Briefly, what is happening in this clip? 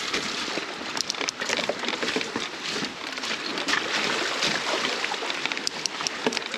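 Mountain bike moving along a bush trail: a steady, dense rustle and crackle of tyres on dirt and twigs, with undergrowth brushing past and irregular clicks and rattles throughout.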